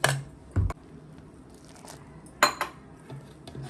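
Metal spoon clinking and scraping against a metal bowl as rice flour is stirred with hot water into dough: a few sharp clinks, the loudest about two seconds in.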